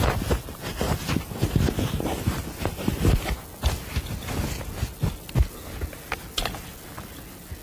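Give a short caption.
Irregular handling noise.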